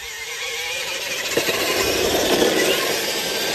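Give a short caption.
Small electric drive motors and plastic gearbox of a toy 1/10-scale RC truck whining as it drives over snow, grass and wet pavement. The whine swells and fades as it speeds up and turns, and breaks off abruptly several times.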